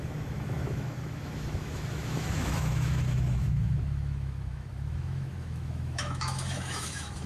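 Toyota Tacoma pickup driving a sandy dirt trail: a steady low engine drone with tyre noise, swelling about two and a half seconds in. A short cluster of clicks and rattles comes about five and a half to six and a half seconds in.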